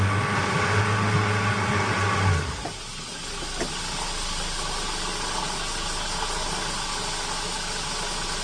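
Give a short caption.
Yamaha 115 hp outboard motor running at idle.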